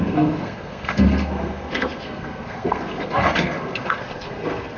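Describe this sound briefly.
Fish thrashing in shallow muddy water.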